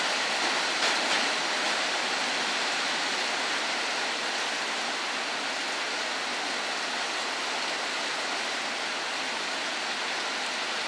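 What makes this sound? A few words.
rain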